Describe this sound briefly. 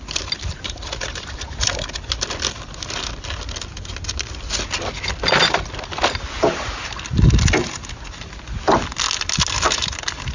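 Close handling noise: fabric rustling with small irregular clicks and knocks as hands work with clothing and gear right by the microphone.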